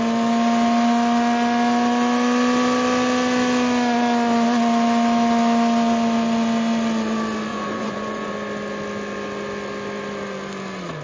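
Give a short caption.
Yamaha FZ6 S2 Fazer's 600 cc inline-four running under load while climbing. Its note rises.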